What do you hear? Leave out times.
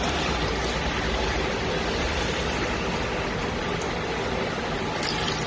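Water pouring steadily into a pot of chicken and green papaya, topping up the broth.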